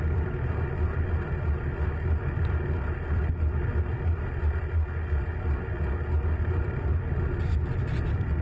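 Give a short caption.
Wind rumbling and buffeting on a handlebar-mounted camera's microphone while riding a road bike: a loud, continuous low rumble that rises and falls.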